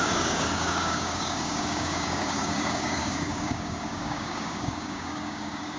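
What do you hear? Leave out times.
Class 185 diesel multiple unit passing through at speed.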